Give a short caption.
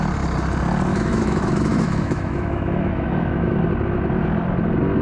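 Dirt bike engine revving up and down while riding, its pitch rising and falling again and again as the throttle opens and closes.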